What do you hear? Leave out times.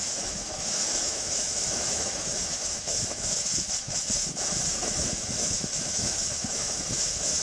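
Snowboard sliding over snow, heard from a camera on the board: a steady hiss of the base and edges on the snow over a low rumble.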